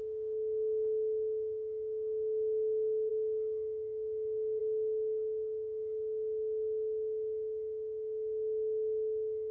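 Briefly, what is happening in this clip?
Singing bowl sounding one sustained low tone with a slow, regular wavering swell.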